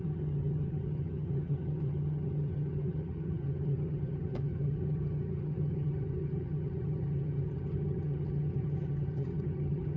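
Cabin sound of an Airbus A319-132 taxiing, heard from a seat over the wing: its IAE V2500 engines at taxi power make a steady droning hum with a constant mid-pitched tone. There is one short click about halfway through.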